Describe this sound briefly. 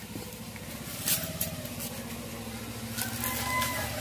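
Light clicks and scrapes of curved blades cutting and peeling bamboo shoots.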